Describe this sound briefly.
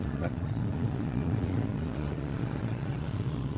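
Close street traffic of small motorcycles and motorcycle-sidecar tricycles, their engines running with a steady low drone that shifts slightly in pitch as the vehicles pass.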